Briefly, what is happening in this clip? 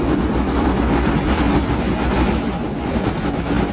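Colas Rail Class 60 diesel locomotive approaching, its eight-cylinder Mirrlees diesel engine running steadily as it hauls a loaded log train, with the rumble of wheels on the rails.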